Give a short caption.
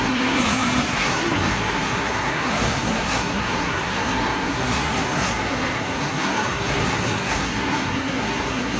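LITAI TTF-520AF cup-lid thermoforming machine running through its cycle.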